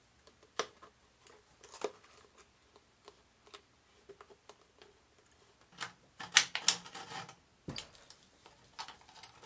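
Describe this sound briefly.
Plastic bottle worked through a homemade strip cutter of two sharpened ball bearings: a few faint clicks.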